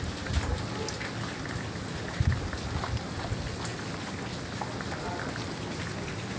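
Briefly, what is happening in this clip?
Heavy rain falling steadily: an even hiss with many small sharp drop hits.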